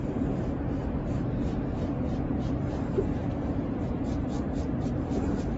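Straight razor scraping over facial stubble in a series of short, quick strokes, a soft rasping over a steady low hum.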